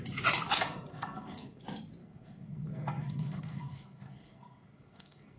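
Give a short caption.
Metal parts of an aluminium LED flood light knocking, clinking and rattling as the fixture is handled and taken apart. The clanks are irregular, with the loudest clusters late on.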